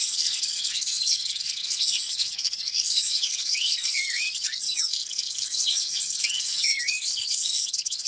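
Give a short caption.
Bird-lure recording of many small birds calling at once: a dense, busy chorus of chirps and twitters.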